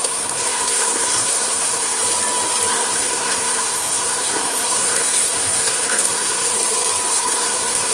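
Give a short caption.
Induction cooktop running with a steady hum and a faint whine, under a light sizzle of onions and spices cooking in a little water in an aluminium pressure cooker.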